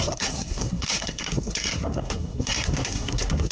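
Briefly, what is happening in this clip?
Strong storm wind buffeting the microphone on a sailboat's bow, a constant low rumble, with many short rattles and knocks throughout.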